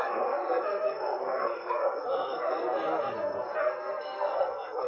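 Several dogs howling and yelping at once, their rising and falling calls overlapping without a break.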